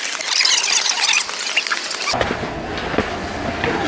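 Many short, high-pitched squeaks and chirps in quick succession, cut off sharply about two seconds in. After that comes quieter outdoor ambience with a few light clicks.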